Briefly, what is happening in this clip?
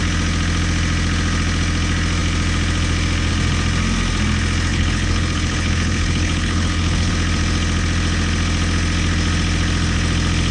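Yanmar 186D tractor's 18-horsepower three-cylinder diesel running steadily at about half throttle, around 1500 RPM, while its hydraulics raise and lower the front loader.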